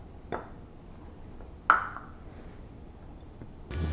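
A glass mixing bowl knocked lightly twice as flour is tipped in from a cup. The second knock, about two seconds in, rings briefly.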